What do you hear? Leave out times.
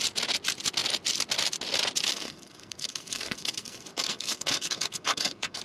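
A plastic bubble bag crinkling while a handful of small 3D-printed plastic keychains clatter into it, in two busy runs of rattling and crinkling separated by a quieter pause.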